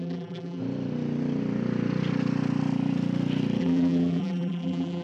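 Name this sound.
motorcycle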